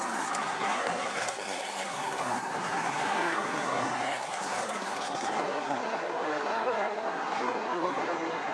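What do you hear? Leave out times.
Several Super Stock race cars' engines running hard at racing speed, a loud steady din. Their pitch sweeps up and down over and over as the cars lap the oval and pass by.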